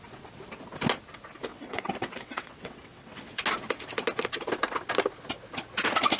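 Ratchet and socket on a long extension working an exhaust manifold nut: scattered metal clicks and clinks, with louder clinks about a second in and about three and a half seconds in, and a quick run of ratchet clicks near the end.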